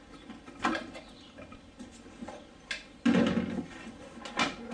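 Scattered clicks and knocks of hard plastic as a Mk3 VW Golf VR6's air filter housing is unclipped and its lid worked loose, the loudest clatter a little past halfway.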